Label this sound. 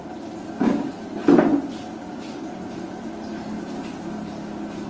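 knock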